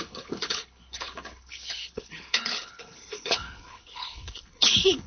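Borzoi puppies licking and eating wet food from a stainless steel bowl, with scattered clinks and knocks of metal bowls. A short loud burst comes about five seconds in.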